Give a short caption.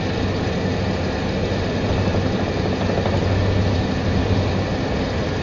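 Inside a Kanto Railway KiHa 005 diesel railcar.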